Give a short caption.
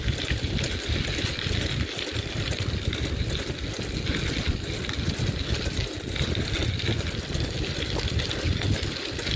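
Bicycle rolling along a gravel trail: a steady crunch and rattle of tyres on loose gravel, with wind rumbling on the microphone.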